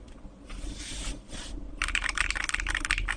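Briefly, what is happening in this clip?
Fast typing on a FirstBlood B67 mechanical keyboard with a transparent acrylic case, gasket mount and Kailh switches.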